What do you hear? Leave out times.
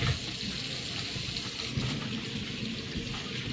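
Kitchen faucet running steadily while hands are washed under it.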